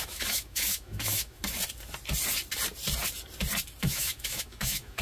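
Flat paintbrush dry-brushing acrylic paint across paper in quick back-and-forth strokes: a faint scratchy swish, about three strokes a second.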